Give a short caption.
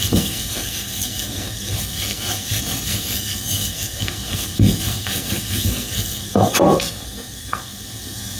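A bottle used as a rolling pin on dough on a wooden board: a dozen or so irregular knocks and thuds, some in quick pairs, with quiet rubbing between them.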